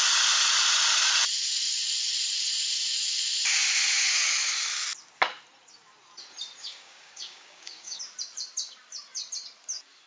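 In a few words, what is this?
chainsaw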